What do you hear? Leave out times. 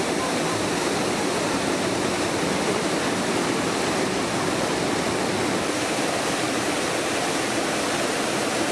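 Waterfall pouring over a rock face, a loud, steady rush of falling water.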